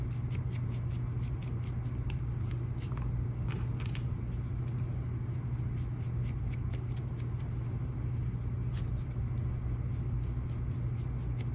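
Flat paintbrush scrubbing weathering pigment onto a scale-model tank road wheel: faint, quick scratchy ticks of the bristles against the wheel, over a steady low hum.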